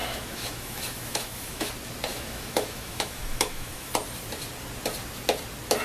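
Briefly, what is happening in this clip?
Silver-tip badger shaving brush working lather over a beard and neck.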